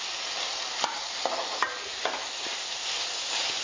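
Field beans, potato and tomato sizzling in oil in a pan with a steady hiss, while a metal ladle stirs them, knocking against the pan about five times between one and three seconds in.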